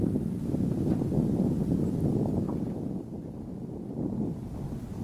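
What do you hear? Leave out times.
A flock of sandhill cranes calling: overlapping rolling, rattling calls that swell in several waves.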